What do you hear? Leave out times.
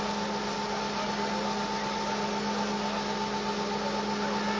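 DR class 120 (M62 'Taigatrommel') diesel locomotive's Kolomna V12 two-stroke diesel engine running at high power with the locomotive held on its brakes: a loud, steady, unsilenced drone with a constant hum, slowly getting a little louder.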